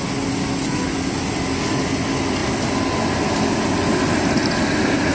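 MFH 5500 compact street sweeper working, its engine and sweeping gear running steadily with a low hum over an even hiss as the rotating side brushes scrub the road.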